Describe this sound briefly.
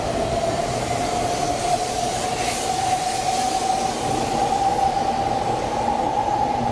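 Taiwan High Speed Rail 700T trainset pulling away along the platform as it accelerates, with a motor whine that climbs steadily in pitch over the running noise of the cars.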